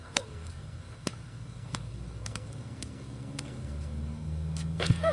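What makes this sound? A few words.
children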